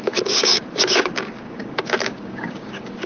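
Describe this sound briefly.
Cordless drill-driver running in several short bursts, driving screws into a bench grinder's steel base plate, with clinks and scrapes of screws and metal being handled between the bursts.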